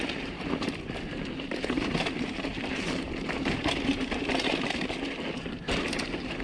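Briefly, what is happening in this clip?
Mountain bike riding fast down a rough dirt trail: tyres running over dirt, leaves and rock, with steady rattling and sharp knocks from the bike over bumps.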